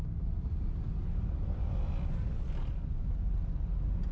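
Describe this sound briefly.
Steady engine and road noise heard from inside a small Suzuki Mehran hatchback driving in city traffic.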